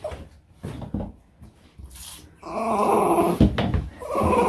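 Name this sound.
dog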